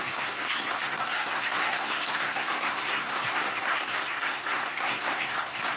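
A lecture audience applauding steadily.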